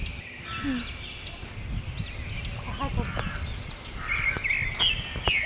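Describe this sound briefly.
Birds calling all through in many short, repeated high chirps over a low uneven rumble.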